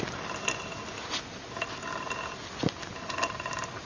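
SEM brushed DC servo motor (Anilam CNC Z-axis) with its shaft turned slowly by hand, giving faint, irregular ticking and scratchy rubbing from inside. It is the sound of a failed motor whose carbon brushes and winding insulation have burnt.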